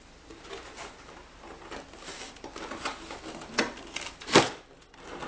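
Hands handling a depron foam RC model aircraft while undoing the two nylon screws that hold its wing: light scratchy rustles and small clicks, with a sharper click about three and a half seconds in and a louder one just after.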